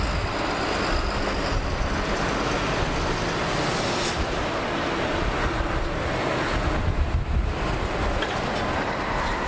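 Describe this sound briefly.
Heavy lorries driving past one after another, engines and tyres running, with wind buffeting the microphone.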